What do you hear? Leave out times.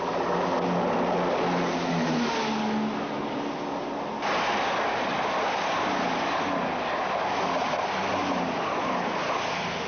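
High-speed trains passing close at line speed in separate shots: rushing wheel-on-rail and air noise.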